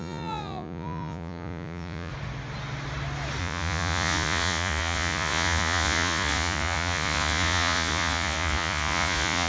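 Trains passing at speed: a steady rush of wheel and air noise that builds about three and a half seconds in and stays loud, over a steady low hum and rumble.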